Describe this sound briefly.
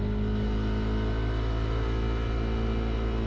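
Motorcycle engine running under way.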